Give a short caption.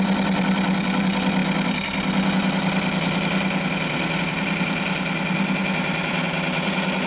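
Wood lathe running while a McNaughton Center Saver curved coring blade cuts deep into a spinning bowl blank of dense wood.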